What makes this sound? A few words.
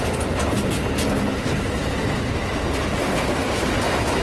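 train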